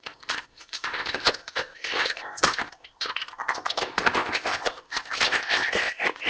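Plastic packaging rustling and crinkling as products are handled, a dense run of irregular crackles that cuts off abruptly near the end.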